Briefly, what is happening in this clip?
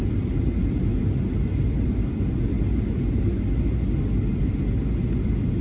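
Steady low roar inside an airliner cabin on the descent to landing: jet engines and rushing air rumbling evenly, with a faint steady high whine over it.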